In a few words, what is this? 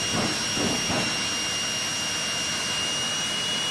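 jet engine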